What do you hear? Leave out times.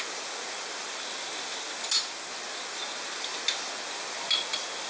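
Pushrods being dropped one at a time through the cylinder head onto the lifters, each giving a short sharp metallic click. There are about six clicks.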